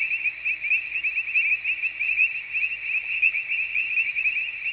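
Crickets chirping steadily in a night-time ambience, a fast, even trill.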